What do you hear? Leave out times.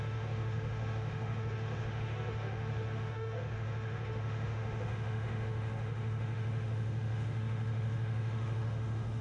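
Car engine and road noise heard from inside the cabin while cruising on a highway: a loud, steady low drone that holds even throughout.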